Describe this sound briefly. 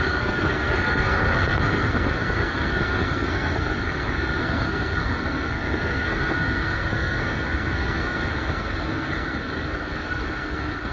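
Kawasaki Ninja 300's parallel-twin engine running at highway speed, its pitch climbing slowly as the bike gathers speed, under heavy wind rush on the microphone.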